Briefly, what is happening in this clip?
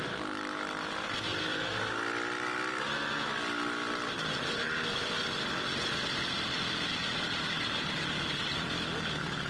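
Motorcycle engine revving up and dropping back again and again as the rider accelerates and shifts gears, with a steady rush of wind on the helmet.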